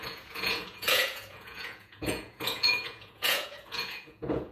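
Ice cubes clattering into a metal cocktail shaker tin as they are scooped in, in a string of about ten uneven, sharp clinks and rattles.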